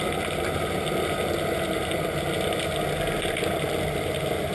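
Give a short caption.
Sightseeing boat's engine heard underwater: a steady engine drone and hum that slowly grows louder.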